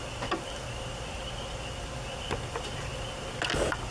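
A few sharp clicks, with a quick run of them near the end, over a faint steady high-pitched whine.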